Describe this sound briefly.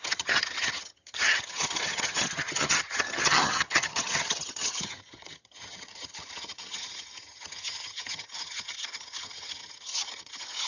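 Decorative tape being peeled off its roll and handled, giving a sticky crackling and tearing sound.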